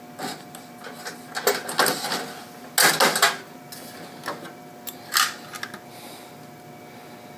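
Metal tinplate toy train pieces being handled, with irregular clicks and short rattling clatters, the loudest a little past two and a half seconds in.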